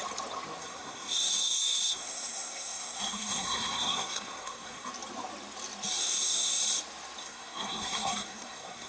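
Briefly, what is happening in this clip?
Scuba diver breathing through an open-circuit regulator underwater.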